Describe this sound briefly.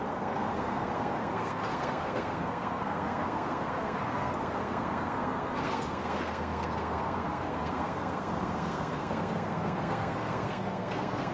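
A large engine runs under a dense, steady noise.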